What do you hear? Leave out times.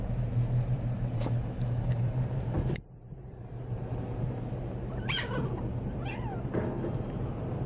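Young puppies whimpering and squeaking: several short, high-pitched cries spaced out over a steady low hum.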